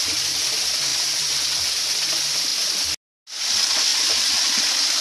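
Steady rush of flowing stream water. It cuts out suddenly for a moment just past the middle, then comes back.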